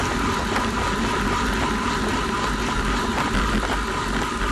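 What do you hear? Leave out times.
Steady wind rush and tyre noise from a road bike riding at about 40 km/h in a group, heard on a bike-mounted camera's microphone, with a heavy low rumble.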